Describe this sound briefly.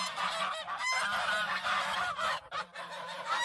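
A flock of domestic geese honking continuously, many calls overlapping.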